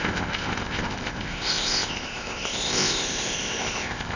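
90 mm electric ducted fan of an RC jet whining up and falling away twice in short throttle bursts on the ground, over a steady rush of wind noise.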